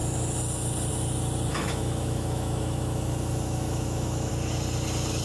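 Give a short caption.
Surgical suction tip hissing steadily as it vacuums out the nasal cavity after balloon sinus dilation, over a steady low hum.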